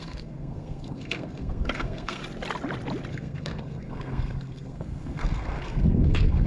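Kayak paddle strokes: the blades dip and splash in the water at an uneven pace, with water dripping off them. Wind rumble on the microphone grows louder near the end.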